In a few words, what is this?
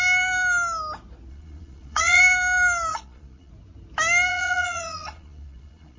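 cat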